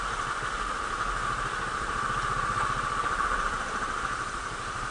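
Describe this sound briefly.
Vehicle engine running at low speed, a steady low rumble with a steady hiss over it that is the loudest part.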